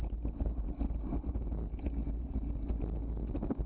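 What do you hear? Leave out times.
Ride noise from an action camera on a mountain bike riding a dirt and gravel trail.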